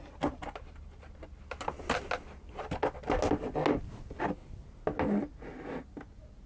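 Plastic fold-flat dish drainer being unfolded by hand: a string of sharp plastic clicks and clacks as its hinged end panels and sides are lifted and set in place, with short scraping of plastic on plastic and on the tabletop. The loudest clicks come together about three seconds in, and the handling stops shortly before the end.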